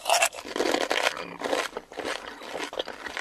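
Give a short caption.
Close-miked mouth sounds of eating a whole pani puri: a few soft clicks.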